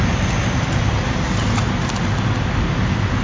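Steady road-traffic noise: an even low rumble with hiss, with no distinct events.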